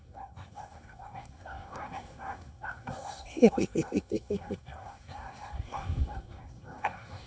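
Small dogs at play, with faint whimpers and snuffles. About three and a half seconds in comes a quick run of about eight short yips, each falling in pitch, over roughly a second.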